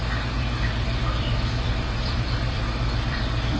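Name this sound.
hum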